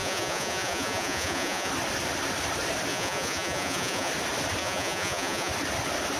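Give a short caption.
Heavy tropical rain falling steadily, a dense, even wash of water noise that neither builds nor lets up.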